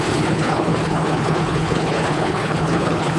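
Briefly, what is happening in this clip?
Kobelco SK400 demolition excavator's diesel engine running steadily under load, with a constant hum, while the demolition jaws work.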